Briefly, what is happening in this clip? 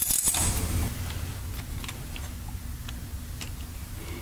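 Socket wrench ratcheting and metal clinking in several short bursts as the bolts of a Ford tractor's old vane-type hydraulic pump are loosened, over a steady low hum.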